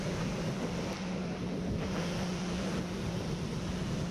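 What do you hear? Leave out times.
Gas-engine pressure washer, a Stihl RB 400, running steadily while its wand sprays a hissing jet of water against house siding.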